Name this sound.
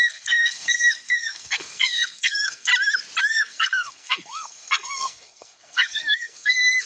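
dog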